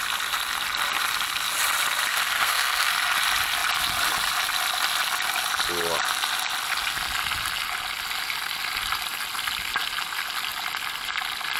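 Small zander frying over an open fire, a steady sizzle throughout.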